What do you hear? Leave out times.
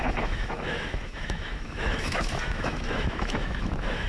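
Mountain bike descending a dirt trail at speed: wind buffeting the microphone over the tyres rolling on dirt, with frequent short clicks and knocks as the bike rattles over bumps.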